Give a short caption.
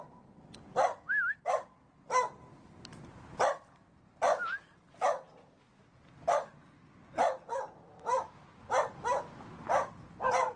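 Jindo dog barking over and over.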